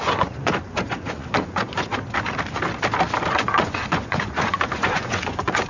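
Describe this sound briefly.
Dense, irregular rustling and crunching of someone moving through litter and debris on the ground.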